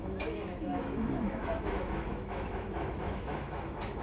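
Restaurant dining-room ambience: a steady low hum with indistinct voices in the background, the loudest of them in the first second or so.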